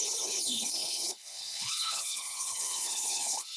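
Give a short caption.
Dremel rotary tool with a carbide burr grinding through the steel casing of a needle-roller bearing in a classic Mini's top suspension arm.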